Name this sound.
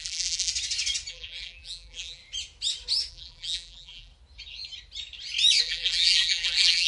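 songbird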